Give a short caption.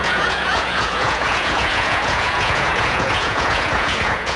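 Audience applauding: steady, dense clapping throughout.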